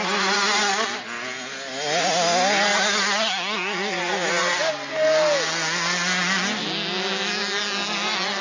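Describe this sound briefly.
Several motocross dirt bike engines revving hard through corners and climbs, their pitch constantly rising and falling as the riders shift and throttle on and off.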